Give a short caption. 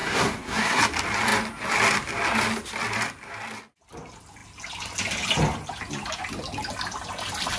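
A section of sago palm trunk is scraped back and forth over a nail-studded wooden grater, rasping in quick repeated strokes as the pith is shredded.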